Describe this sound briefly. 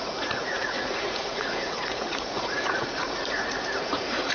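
Forest ambience: a steady high insect drone with scattered bird chirps, broken by many light sharp clicks of bamboo chopsticks tapping against a bamboo tube as food is picked from it.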